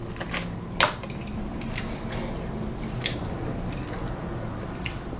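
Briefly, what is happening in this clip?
A person chewing seafood-boil food, with sharp clicks scattered throughout over a low steady hum.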